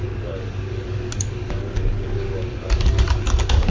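Computer keyboard typing: a few scattered key clicks, then a quick run of keystrokes in the last second, over a steady low hum.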